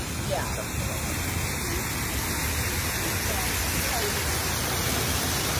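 Wind rushing over the microphone of a moving bicycle: a steady, deep rush of noise with faint voices underneath.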